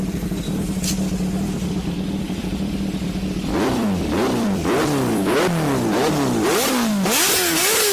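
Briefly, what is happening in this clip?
Kawasaki Ninja ZX-10R's inline-four engine idling through an aftermarket slip-on exhaust and revved in quick throttle blips.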